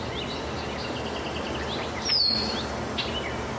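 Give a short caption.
Outdoor nature ambience: small birds chirping and trilling over a steady low rush.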